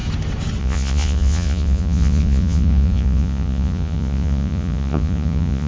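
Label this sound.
car engine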